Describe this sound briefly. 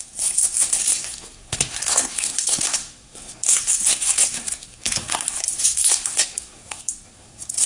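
Foil wrappers of trading-card packs being torn open and crinkled by hand, in irregular bursts of crackling with short pauses between.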